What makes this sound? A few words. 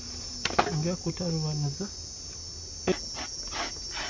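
knife scraping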